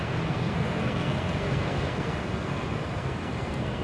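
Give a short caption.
Steady low rumble of city background noise, like distant traffic and building machinery, with no distinct events.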